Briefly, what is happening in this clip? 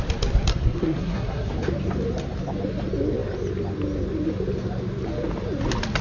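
A flock of pigeons cooing, low rolling coos overlapping one another without pause. A few brief sharp noises stand out.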